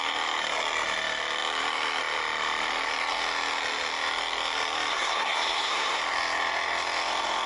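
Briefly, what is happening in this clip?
Bauer 20-volt cordless reciprocating saw with a brushed motor, sawing through a pine branch close to the trunk.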